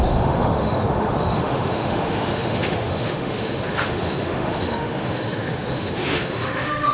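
Crickets chirping in a steady run of short, high chirps, a couple each second, over faint night ambience. A few soft clicks come through, the sharpest about six seconds in.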